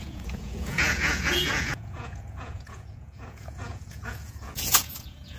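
An animal calling, with a single sharp click about four and a half seconds in.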